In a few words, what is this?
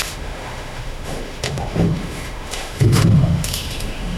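knocks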